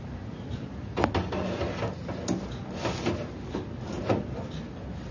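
Indian ringneck parakeet biting and chewing a piece of food held in its foot: irregular crunching clicks and scraping, busiest from about a second in and dying away about a second before the end.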